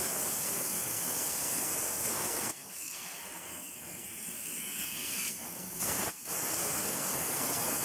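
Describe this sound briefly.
100-amp CNC plasma cutter's torch cutting sheet metal: a loud, harsh hiss of the arc and air jet that drops to a quieter hiss several times and comes back as it moves from one cut to the next.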